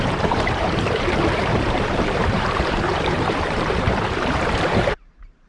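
Wind rushing over the microphone: a loud, steady rush that cuts off abruptly near the end.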